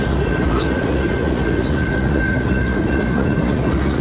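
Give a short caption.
Freight train cars of a CN mixed freight rolling past close by: a loud, steady rumble of wheels on rail with many small clicks, and a steady high ringing tone above it.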